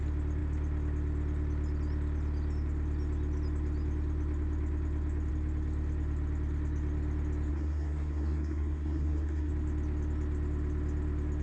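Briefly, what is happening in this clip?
Narrowboat's inboard engine running steadily at slow cruising speed, a low even hum that holds without change.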